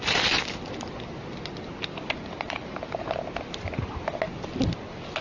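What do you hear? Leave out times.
Plastic packaging crinkling and rustling as a poly mailer and plastic-wrapped items are handled and opened, in several bursts with scattered small clicks and taps between them.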